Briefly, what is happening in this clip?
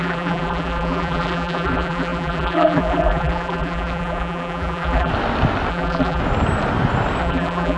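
LIRR EMD MP15 diesel switcher approaching slowly with a train of tie cars, its engine and rolling noise steady, while the locomotive horn sounds three short blasts.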